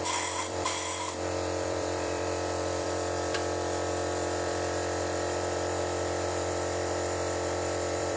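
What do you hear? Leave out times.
A motor runs steadily during engine carbon cleaning, giving an even drone with several held tones.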